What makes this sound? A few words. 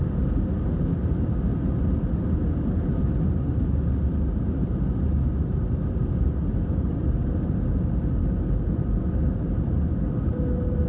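jet engine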